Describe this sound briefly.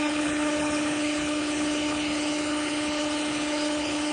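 Hydraulic power pack of a vertical clothes baler running with a steady hum.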